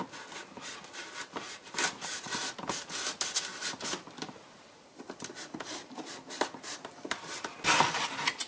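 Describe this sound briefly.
Snap-off utility knife cutting through painted foam around a glued-in wooden motor mount plate.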